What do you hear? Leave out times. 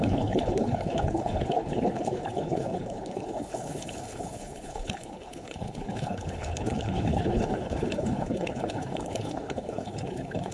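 Scuba diving heard underwater through a camera housing: a muffled, continuous bubbling rush of a diver's exhaled bubbles from the regulator, swelling and fading, with a short high hiss a few times.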